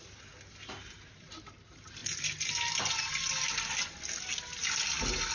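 A stream of water starts pouring into a clay water pot about one and a half seconds in and runs steadily, splashing inside the pot. Before it starts there are only a few faint knocks of hands on the pot.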